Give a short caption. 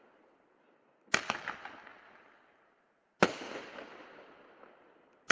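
Winda 'Mother of All Bombs' 9-shot fireworks cake firing its shells.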